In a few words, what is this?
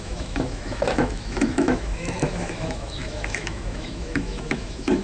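screwdriver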